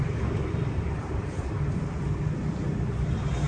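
Steady low background hum, with no distinct events.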